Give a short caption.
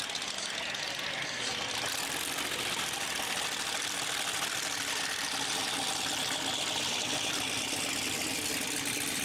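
Drag-racing car engines revving and running at full throttle, loud throughout.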